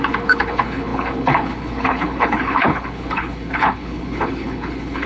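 Footsteps walking outdoors: short crunching steps, unevenly spaced about one every half second to a second, over a steady low hum.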